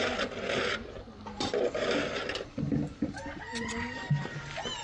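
A rooster crowing once, a long pitched call in the second half. Before it come two short hissing noises.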